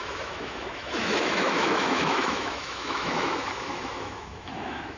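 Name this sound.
waves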